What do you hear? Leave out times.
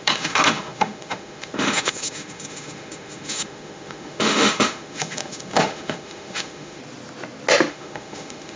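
Handling sounds from a mini PC's plastic case and its cables: irregular clicks, knocks and scrapes.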